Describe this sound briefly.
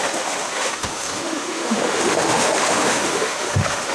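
Water splashing and lapping around a small wooden fishing boat, with scattered knocks and rustling as a gill net is paid out over the side.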